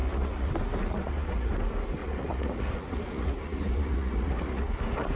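Wind buffeting the microphone on the open deck of a ferry under way, a steady rushing noise with a heavy low rumble.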